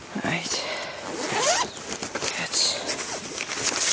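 A zipper pulled close to the microphone, a quick run of rasping scrapes mixed with rustling as things are handled.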